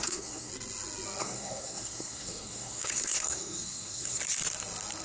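Loudspeaker driven by an amplifier built around a P12NM50FP MOSFET, giving out short bursts of scratchy crackle over a steady high hiss.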